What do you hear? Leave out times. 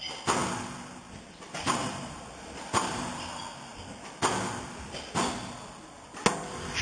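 Squash rally.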